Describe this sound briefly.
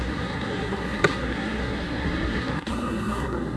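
Ground-support vehicle's backup alarm beeping in an even, repeating series while an aircraft tug moves the Airbus A220, over the low running of an engine.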